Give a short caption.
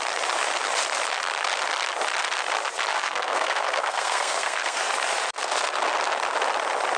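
Steady rushing road and wind noise of a car driving on a highway, heard from inside the car as it passes through a tunnel.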